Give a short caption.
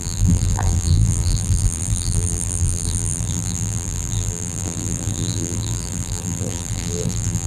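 Small birds chirping with many short, quick high calls, over a steady low rumble and a constant high hum.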